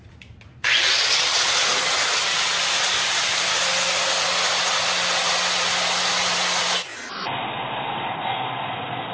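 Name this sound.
angle grinder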